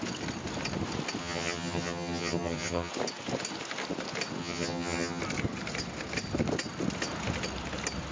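Yacht's mast halyard winch being cranked by hand with a winch handle to hoist the sail, its pawls clicking over and over as the drum turns.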